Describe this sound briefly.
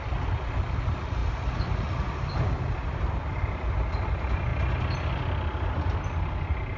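Diesel engines running: a shunting locomotive pulling away, with quarry trucks moving.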